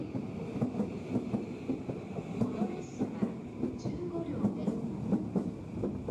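JR East E235-1000 series electric train running into the platform, its wheels clicking over the rail joints above a steady running rumble.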